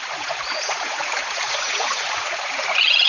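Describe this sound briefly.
Steady rushing of stream water.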